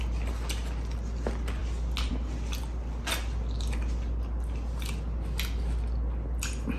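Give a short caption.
Close-miked eating of grilled chicken and rice by hand: chewing and biting with many short, sharp wet mouth clicks, over a steady low hum.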